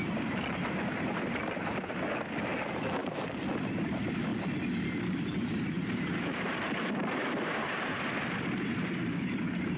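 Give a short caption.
Bulldozer engine running steadily.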